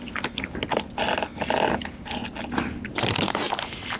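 A person chewing something crunchy close to a phone's microphone, with many sharp clicks. About three seconds in comes a louder rustling bump as a hand moves close to the phone.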